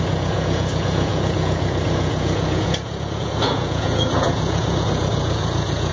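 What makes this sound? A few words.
tractor engine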